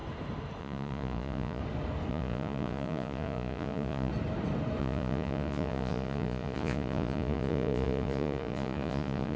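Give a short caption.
New York City Subway L train running along the elevated tracks, its rumble growing louder as it approaches.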